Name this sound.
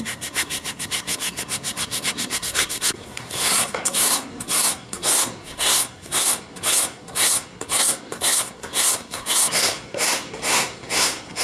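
blade scraping leather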